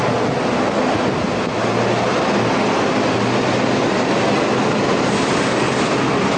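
An R143 subway train rolls slowly over the switches of an elevated line as it approaches: a steady rumble of wheels on rail with a low, even hum from the motors.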